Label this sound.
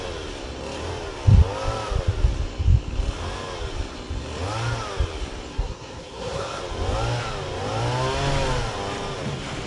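power tool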